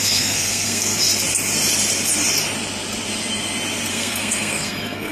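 Siemens ADVIA 1800 clinical chemistry analyzer in operation: a steady mechanical whir with a high hiss and light clicks from its moving parts. The hiss thins about two and a half seconds in and again about four and a half seconds in.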